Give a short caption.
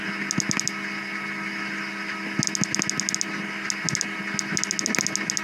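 Phone touchscreen keyboard tap clicks in quick runs with short pauses, as a message is typed, over a faint steady electrical hum.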